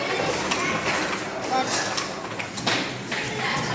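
Indistinct chatter of several children in a large, echoing hall, with a few short knocks and rustles from handling.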